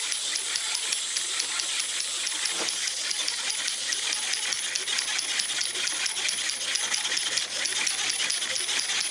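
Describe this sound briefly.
Clockwork wind-up toys running, chiefly a cymbal-playing monkey.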